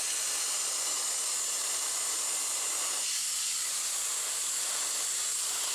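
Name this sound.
pressure washer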